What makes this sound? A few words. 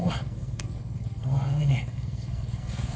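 human voice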